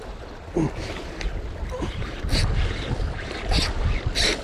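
Wind buffeting the microphone over the sea washing against rocks, with a few brief hissing rushes, the longest about four seconds in.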